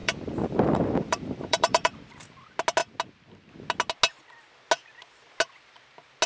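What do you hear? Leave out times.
Hammer tapping on an old dust seal used as a driving tool, seating a new dust seal into the gland of a Yanmar ViO75 excavator's bucket cylinder. The sharp taps come in quick runs of three or four.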